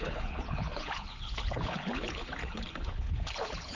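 Canoe paddling: a wooden otter-tail paddle pulling and slicing through calm water in C and J strokes, with soft splashes and drips and a few light sharp knocks scattered through. Some wind on the microphone.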